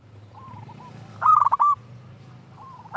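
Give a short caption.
Zebra dove (perkutut) cooing.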